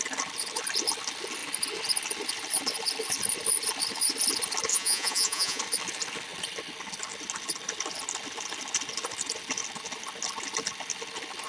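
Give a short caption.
Plastic Thomas toy train running along plastic track, its small motor whirring steadily under a constant rattle of irregular clicks from the wheels and track.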